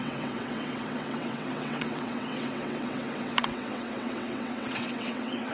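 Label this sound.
hum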